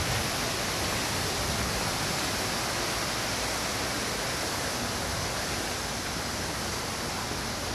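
Steady rushing noise, even across low and high pitches, with no distinct events in it.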